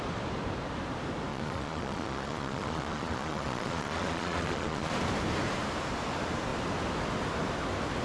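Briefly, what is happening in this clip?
Sea surf washing in, swelling and easing several times, with wind buffeting the microphone.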